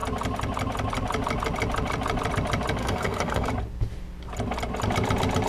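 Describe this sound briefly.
Juki sewing machine stitching a seam through upholstery fabric in fast, even needle strokes over a steady motor hum.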